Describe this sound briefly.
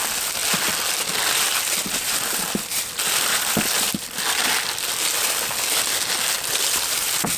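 Raw chicken pieces being dredged in flour by hands in thin plastic gloves in a metal tray: continuous rustling and crinkling of the gloves and flour, with a few sharp clicks.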